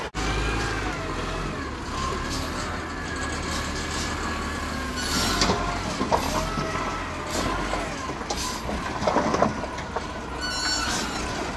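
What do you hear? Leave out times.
ChengGong ZL30B-II wheel loader's diesel engine running and revving up and down as it raises and tips a bucket of dirt into a truck, with some clattering.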